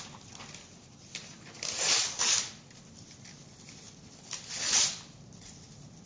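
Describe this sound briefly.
Sheets of paper being torn in about six short rips, some in quick pairs.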